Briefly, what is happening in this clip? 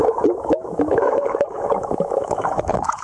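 Stream water heard through a submerged camera: a muffled, gurgling rush with scattered sharp clicks and knocks.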